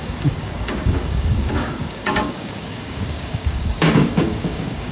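Metal tongs clacking against the grill grates and chicken while tenders are turned, a handful of short clacks with the loudest about four seconds in, over a low steady background noise.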